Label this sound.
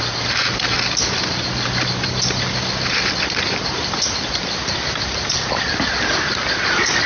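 parakeet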